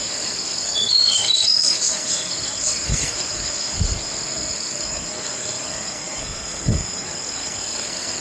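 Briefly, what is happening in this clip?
Steady high-pitched drone of forest insects, in several pitches with brief gaps, with groups of short falling bird chirps a few times and a couple of quick trills.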